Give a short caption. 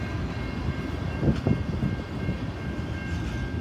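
Freight train tank cars rolling past: a steady rumble of wheels on rail.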